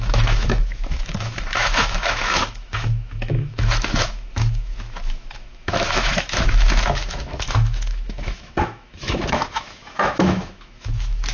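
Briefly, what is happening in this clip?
A sealed cardboard box of hockey card packs being torn open and its foil packs pulled out and stacked, with tearing, rustling and crinkling.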